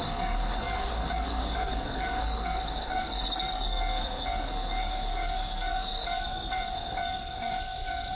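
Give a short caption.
A train passing with a steady low rumble, laid over autumn street ambience.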